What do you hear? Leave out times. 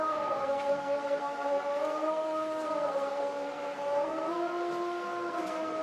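A woman's voice singing long, held wordless notes into a microphone.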